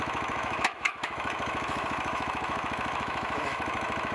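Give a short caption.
The small gasoline engine of a homemade band sawmill running steadily.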